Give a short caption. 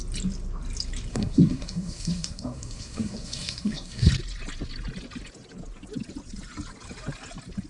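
Diesel being poured from a plastic jug into a Racor fuel filter housing, refilling it after a filter change, with trickling and filling sounds. A few sharp knocks from handling the jug and the filter.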